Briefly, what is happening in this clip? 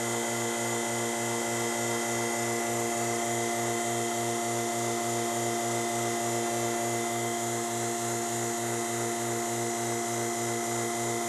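Gast vacuum pump running steadily, a constant hum with a fast, even pulse, holding vacuum on the bagged mould during the resin infusion.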